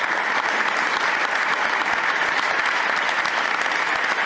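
Audience applauding: steady, dense clapping from many hands.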